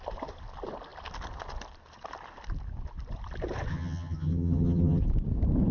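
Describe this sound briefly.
Water splashing and swirling as a hooked bass fights at the surface close to the bank.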